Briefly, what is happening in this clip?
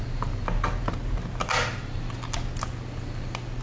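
Small sharp clicks and taps of steel tweezers working against the opened Samsung SM-P905 tablet's metal frame and internal parts, irregularly spaced.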